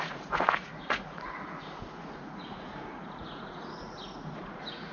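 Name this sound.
footsteps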